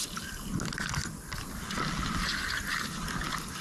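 Fishing reel being cranked by hand to wind in line, its gears giving a soft whir, with a few sharp clicks about a second in.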